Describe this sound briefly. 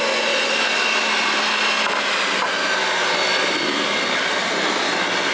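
Hamilton Beach electric hand mixer running steadily, its beaters whipping mashed potatoes in a stainless steel bowl.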